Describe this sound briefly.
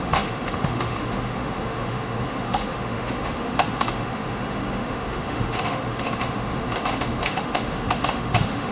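Paintbrush working acrylic paint onto the painting: scattered light clicks and taps at an uneven pace, over a steady hiss with a faint constant hum.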